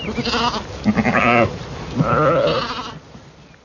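Ewes bleating: three wavering calls in quick succession, then fading away.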